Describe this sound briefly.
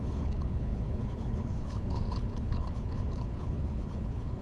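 Light scraping and rustling of hands working wire terminals and nuts onto the winch contactor's studs, in a few short spells over a steady low background hum.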